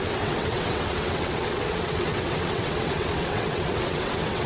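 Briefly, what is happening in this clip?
Steady, mighty rush of La Fortuna Waterfall, a tall single plunge of water crashing into its pool, an even unbroken noise.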